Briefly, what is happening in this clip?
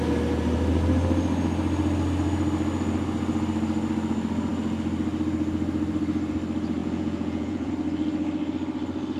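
Class 185 diesel multiple unit's Cummins QSK19 underfloor engines idling with a regular low throb.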